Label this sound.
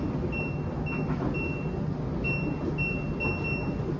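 washing machine beeps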